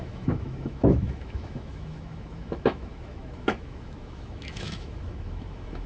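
A few short, sharp knocks and clicks, the loudest a dull thump about a second in, followed near the end by a brief soft rustle.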